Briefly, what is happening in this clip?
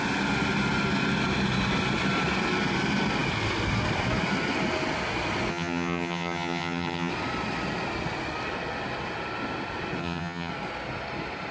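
Kubota M6040SU tractor's diesel engine running steadily under load while pulling a rotary tiller through flooded paddy mud.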